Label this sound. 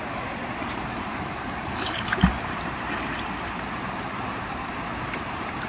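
splash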